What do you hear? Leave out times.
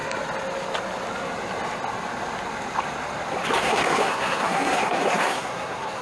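Water splashing as a landing net holding a tamba fish is dipped into the pond and the fish thrashes free.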